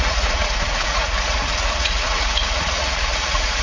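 Giant reinforced-concrete fidget spinner whirling at speed on its steel axle and bearing: a loud, steady low rumble with a fast, even pulsing and a hiss of air.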